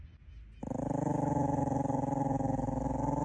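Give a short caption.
Dog growling.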